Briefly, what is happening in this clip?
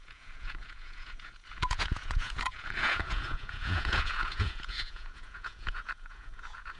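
Mountain bike rolling over grassy ground, heard through a handlebar-mounted camera: steady rattling and tyre noise.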